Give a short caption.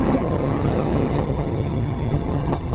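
Passenger train hauled by a ChS2T Czechoslovak DC electric locomotive passing close at speed.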